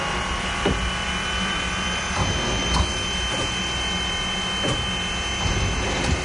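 Sierra Railway No. 28, a Baldwin 4-6-0 steam locomotive, standing with steam up: a steady mechanical hum and hiss with some steady high whining tones. A few light clicks come through now and then.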